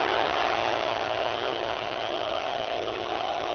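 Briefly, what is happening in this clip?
Large football crowd cheering and applauding in a stadium as the team comes out onto the pitch.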